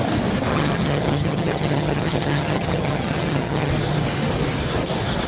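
Steady, loud rumble and hiss of an underground subway station's background noise, with no single event standing out.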